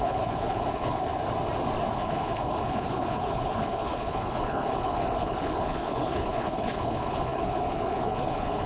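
A steady, high-pitched insect chorus in the grass, with a few light clicks of a metal spatula against a frying pan.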